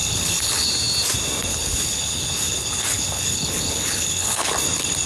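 Night insects, crickets among them, chirring steadily in a high tone, with a few soft rustling footsteps in grass, the loudest cluster about four and a half seconds in.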